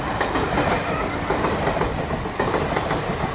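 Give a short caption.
WAP-4 electric locomotive and its train of passenger coaches passing close by at speed: a loud, steady rush of wheel and rail noise with a clickety-clack over the rail joints.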